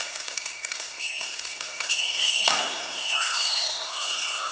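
Fireworks mounted on performers' hats spraying sparks: fast, dense crackling with high whistling tones over it and a sharp bang about halfway through.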